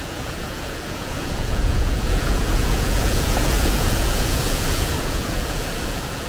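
Ocean wave breaking close to shore against rocks and washing up a sandy beach. The surf builds about a second in, with a deep rumble and hiss, is loudest through the middle and fades near the end.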